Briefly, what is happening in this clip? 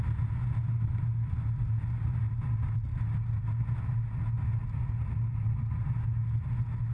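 Car driving at road speed: a steady low rumble of engine, tyre and wind noise.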